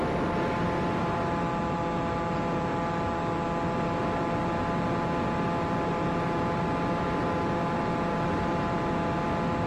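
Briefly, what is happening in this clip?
Electric motor and propeller of a 1 m foam flying wing, heard from the onboard camera: a loud, steady whine with heavy wind rush over the microphone.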